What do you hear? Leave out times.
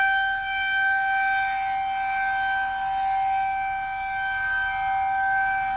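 Federal Signal 2001-130 outdoor warning siren sounding a steady single tone for a tornado warning. Its level swells and fades repeatedly as the rotating siren head turns toward and away.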